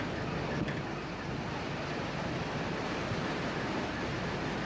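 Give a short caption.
Wind and rough sea heard from a ship's deck: a steady rush of wind on the microphone and breaking waves, over a low steady rumble.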